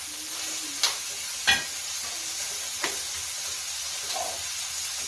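Steady sizzling of food frying, with three sharp clinks of utensils about one, nearly two and three seconds in, the middle one the loudest and ringing briefly.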